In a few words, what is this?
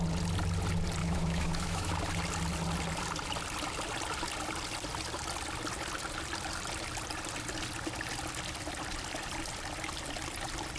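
running water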